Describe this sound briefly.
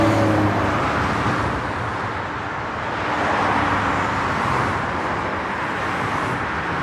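Street traffic: cars passing one after another.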